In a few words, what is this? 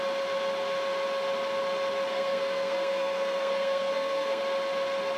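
milling machine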